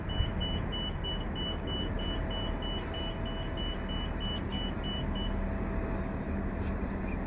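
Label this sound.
bus ramp beeper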